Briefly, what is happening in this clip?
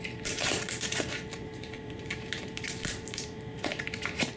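Foil booster-pack wrapper crinkling in the hands, with many small clicks and snaps of trading cards being handled.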